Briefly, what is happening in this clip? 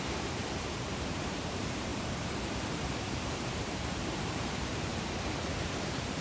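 Muddy flash-flood water rushing and cascading over rock in a narrow channel: a loud, steady rushing noise that does not let up.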